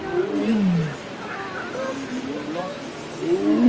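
Tiger calling twice, each a short low roar that falls in pitch, the second near the end.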